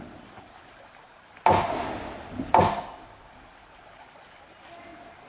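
Two heavy blows of a tool on timber about a second apart, each sharp and fading quickly.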